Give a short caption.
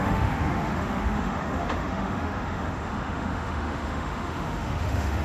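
City street traffic: a steady wash of tyre and engine noise.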